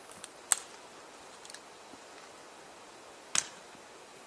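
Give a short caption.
Scattered sharp clicks and ticks over a faint steady hiss.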